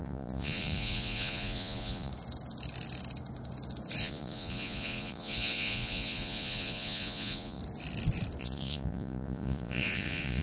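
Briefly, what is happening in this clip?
Spinning reel being cranked to retrieve line, a fast whirring tick from its gears.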